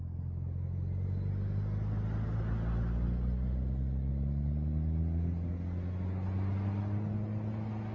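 Low-pitched vehicle engine running under load. Its pitch climbs steadily over several seconds, from about three and a half seconds in, then holds.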